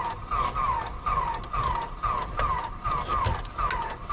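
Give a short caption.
Starter cranking the Beechcraft Bonanza's flat-six engine over and over without it catching, a steady, even, rhythmic churn of compression strokes, heard from inside the cockpit.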